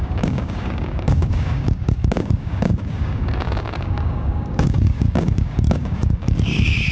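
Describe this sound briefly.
Aerial fireworks display: a dense, continuous run of shell bursts and booms with crackle.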